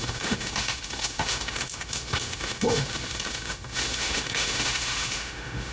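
Plastic shrink-wrap on a Blu-ray case crinkling and tearing as it is pulled off, in a run of short sharp crackles with one louder snap about four and a half seconds in.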